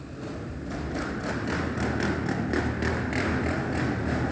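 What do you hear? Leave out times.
ATV engines revving up and easing off as quads are ridden, the pitch climbing and falling several times. In the last part a quad engine runs hard inside a large garage while the ATV spins circles on the concrete floor.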